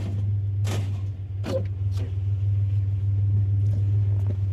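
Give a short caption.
Truck engine idling steadily, heard from inside the cab.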